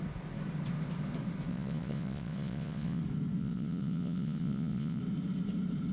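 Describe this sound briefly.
Commercial gas wok burner running with a loud, steady low rush under the wok, while a steel ladle scrapes and clinks against the wok stirring fried rice.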